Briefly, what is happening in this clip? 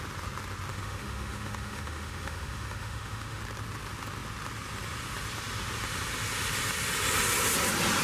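Road traffic on a rain-wet road: cars passing with tyre hiss that swells and fades several times over a steady low engine hum.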